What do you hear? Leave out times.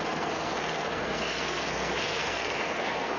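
VH-60N helicopters and MV-22 Osprey tiltrotors taking off and flying over: a loud, continuous rush of rotor and turbine noise.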